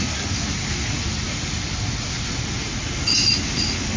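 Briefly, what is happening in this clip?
Passenger coaches rolling past along a station platform: a steady rumble of wheels on the rails.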